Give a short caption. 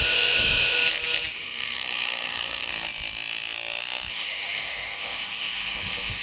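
Dremel rotary tool with a small cut-off disc whining at high speed. While the disc grinds a slot into the head of a shear-off bolt, the pitch drops and wavers under load.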